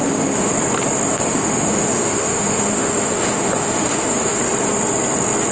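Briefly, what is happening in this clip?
Steady, high-pitched chirring of crickets, with a few faint ticks and rustles from gloved hands digging through potting soil in a plastic container.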